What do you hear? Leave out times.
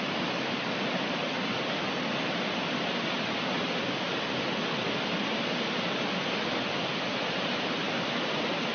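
Flash floodwater thick with mud and debris rushing past in a steady, unbroken torrent.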